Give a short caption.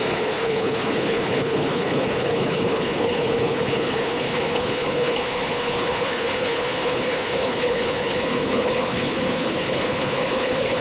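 An EH500 electric locomotive hauling a long container freight train past at speed.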